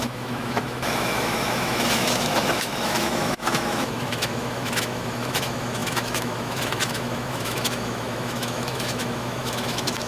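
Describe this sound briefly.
Steady low mechanical hum, like a running motor or machine.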